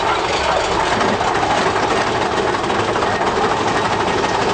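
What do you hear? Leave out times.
Mine-train roller coaster (Big Thunder Mountain Railroad) running along its track, heard from on board: a steady rumble of the train throughout.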